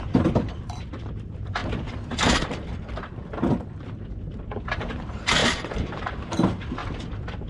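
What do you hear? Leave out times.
A sailboat's foresail flogging in strong wind.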